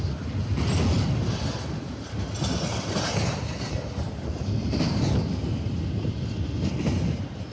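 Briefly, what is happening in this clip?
Double-stack container train's well cars rolling past close by: a loud, steady rumble of steel wheels on rail, with clicks and knocks from the wheel trucks and brief high-pitched wheel squeals a few times.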